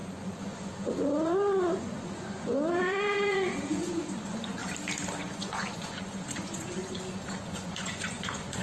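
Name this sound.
cat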